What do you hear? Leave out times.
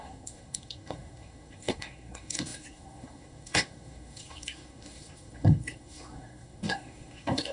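Close-up eating sounds: chopsticks clicking and tapping against a plate, with soft wet chewing and squishing between the clicks.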